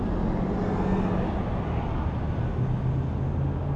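Road traffic with a TTC city bus driving past close by, its engine humming over the steady noise of the road.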